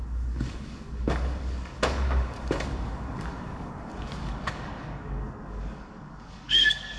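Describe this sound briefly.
Footsteps and camera handling noise while walking over a debris-strewn floor, with a few scattered knocks.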